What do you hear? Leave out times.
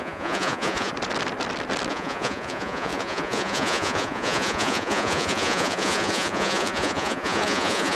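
Wind buffeting the microphone of a motorcycle-mounted camera at highway speed, gusting in rapid irregular blasts, with the motorcycle's engine running underneath.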